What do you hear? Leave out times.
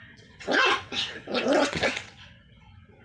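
Small Pomeranian dog barking: short, high barks in three quick bursts, about a dozen in all.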